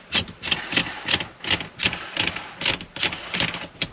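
Irregular sharp metal clicks, about three a second, from the red metal shift knob being twisted and worked by hand on its threaded shifter extension as it is turned to line up the logo.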